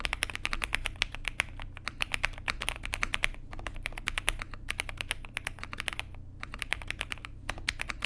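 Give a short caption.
Zoom65 mechanical keyboard with Jwick switches, doubleshot PBT keycaps and an all-foam build, typed on steadily: a dense run of keystroke clacks with a few brief pauses.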